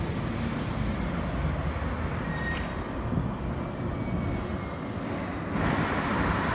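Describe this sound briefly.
Alstom NGT DX DD low-floor trams running along street track, mixed with passing car traffic.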